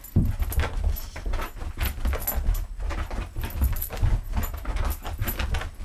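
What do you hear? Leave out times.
Vizsla dog barking.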